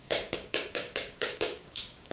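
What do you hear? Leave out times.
Plastic candy wrappers crinkling and being torn open by hand: clusters of sharp crackles and rustles with quieter gaps between them.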